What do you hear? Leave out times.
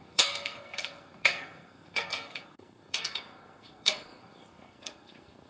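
Steel wrenches clinking and scraping on nuts, bolts and the steel frame of a hydraulic shop press as the nuts are tightened by hand. The short metal clinks come at irregular intervals, sometimes several in quick succession.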